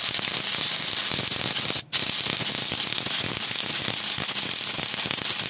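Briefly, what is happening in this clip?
Stick-welding arc with an E6013 rod at 70 amps. A few sharp ticks as the rod tip is scratched on the steel to strike the arc.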